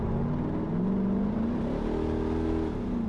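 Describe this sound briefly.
Cammed LS V8 in a 1999 GMC single-cab pickup, heard from inside the cab, revving up under acceleration.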